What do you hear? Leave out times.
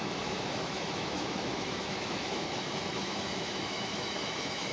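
Freight train of Hanson aggregate hopper wagons rolling past close by: a loud, steady rumble and clatter of wheels on the rails.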